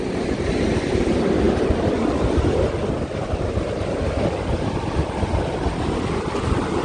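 Surf washing up the beach at the water's edge, mixed with wind buffeting the microphone in a low, fluttering rumble.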